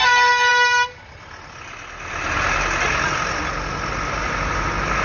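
A vehicle horn blares for about a second, then cuts off. From about two seconds in, a steady engine rumble and road noise build up and hold.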